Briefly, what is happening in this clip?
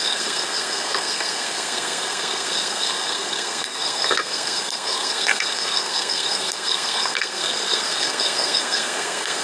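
Insects chirping in fast, pulsed trills at two pitches, going on and off throughout.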